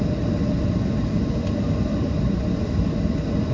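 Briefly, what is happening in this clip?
Cabin noise of a Boeing 737-700 taxiing: the CFM56-7B jet engines running at idle, heard from inside the cabin as a steady rumble with a few faint steady tones above it.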